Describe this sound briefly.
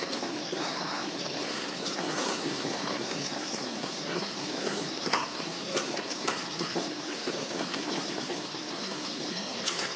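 Hotpot broth bubbling at a steady boil in a two-compartment electric hotpot, a constant hissing bubble with a few light clicks of utensils.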